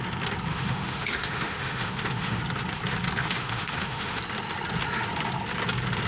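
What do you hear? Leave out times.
Low steady hum inside a parked car, with scattered light ticks of raindrops hitting the windscreen.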